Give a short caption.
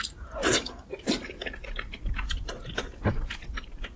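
Close-up chewing of rosé tteokbokki and wide glass noodles in rosé sauce.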